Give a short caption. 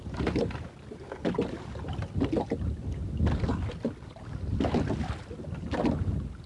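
Water slapping and splashing against a small boat's hull in uneven bursts, with scattered knocks, as a fishing net is hauled in by hand.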